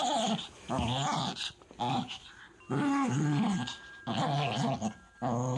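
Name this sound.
dog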